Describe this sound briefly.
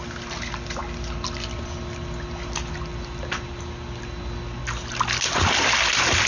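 A child splashing in a swimming pool.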